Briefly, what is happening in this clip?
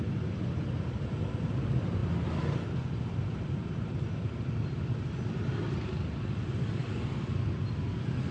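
Motorbikes and scooters idling in stopped street traffic: a steady low engine rumble.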